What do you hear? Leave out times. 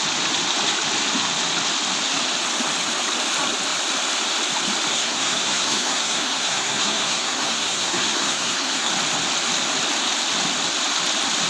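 Rainwater stream running fast, a steady, unbroken rush of water.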